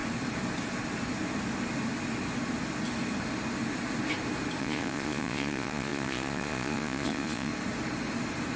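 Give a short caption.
Commercial gas wok burner running with a steady low roar, mixed with running water and kitchen extraction noise.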